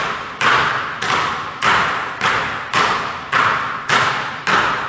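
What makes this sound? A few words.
basketball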